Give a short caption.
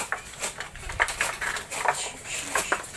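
Wooden thread bobbins clacking against each other and the weaving frame as they are passed over dried oil-palm frond strips to bind them into a curtain. The sound is a quick, irregular run of light clicks and taps.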